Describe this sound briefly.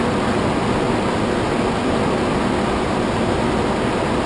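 Steady, even hiss of background noise.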